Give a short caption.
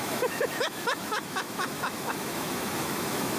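Rushing whitewater of a river rapid, a loud steady roar.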